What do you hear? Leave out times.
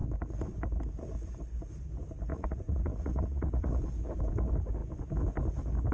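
Loaded fishing tackle barrow being wheeled over rough grass: a low rumble with an irregular clatter of gear knocking together, and wind buffeting the microphone.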